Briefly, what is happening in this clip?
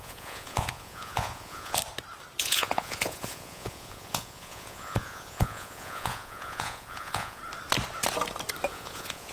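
Hatchet chopping into an upright stick of wood braced on a chopping block.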